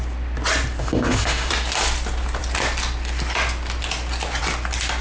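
Trading-card pack being opened and handled by hand: scattered crinkles, rustles and short clicks of the wrapping and cards, about one every second.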